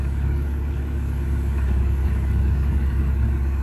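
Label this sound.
backhoe engine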